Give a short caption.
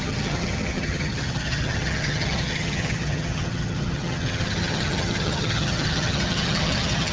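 Diesel-hauled passenger train moving slowly past: a steady low diesel engine drone over the running noise of the coaches on the rails.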